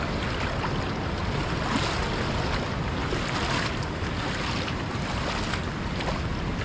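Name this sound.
ocean surf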